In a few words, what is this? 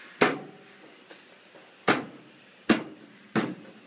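pipe fitting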